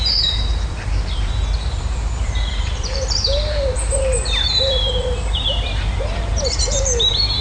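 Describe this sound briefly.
Garden birdsong: several small birds chirping and singing over a steady low rumble.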